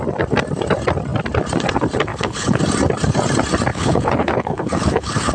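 Motorcycle engine of a tricycle (a motorcycle with a sidecar) running steadily on the move, heard from inside the sidecar.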